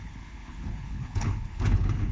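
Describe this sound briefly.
Dennis Elite 6 bin lorry's diesel engine running.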